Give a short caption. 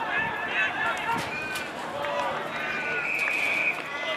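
Players and spectators shouting and calling across a football ground as a tackle is made.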